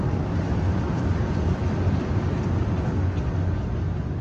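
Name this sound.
city ambience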